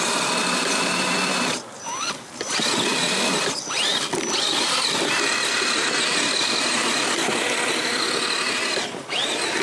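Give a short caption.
Axial SCX10 Trail Honcho RC crawler's electric motor and gear drivetrain whining as it crawls through snow, cutting out briefly several times as the throttle is let off and picking up again.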